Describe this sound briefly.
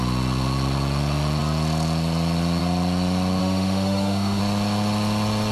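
Yamaha MT-09 Tracer's 847 cc three-cylinder engine through an Akrapovic titanium full exhaust, heard from the saddle under way. The engine note climbs steadily in pitch as the bike accelerates.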